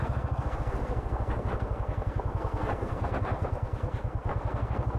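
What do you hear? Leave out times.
Motorcycle engine running steadily at low speed, pulsing evenly, over a rough rocky track.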